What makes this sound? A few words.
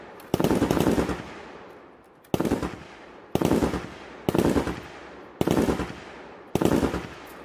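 machine gun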